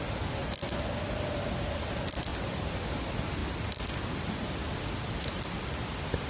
Sound effects > Animals
Sound of woodworm eating wood inside a table. Recorded with a Fairphone 3 resting on the table and amplified 30 dB with Audacity. -- Sonido de carcoma o termintas comiendo madera dentro de una mesa. Grabado con un Fairphone 3 apoyado en la mesa y amplificado 30 dB con Audacity.
larva, wood-eating, madera, wood, bug, carcoma, bicho, noise, woodworm